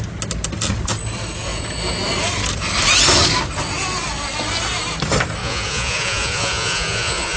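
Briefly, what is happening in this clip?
Traxxas TRX-4 RC crawler on a freshly rebuilt transmission, its small electric motor and gears whining as it crawls.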